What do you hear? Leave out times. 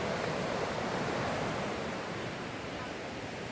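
Ocean surf: small waves breaking and washing up a sandy beach, the rush of water swelling and fading in three slow surges.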